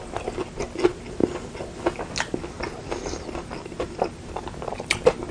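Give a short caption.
Close-miked chewing of battered fried chicken tenders, with many short, irregular crunches as the crisp coating is bitten and chewed.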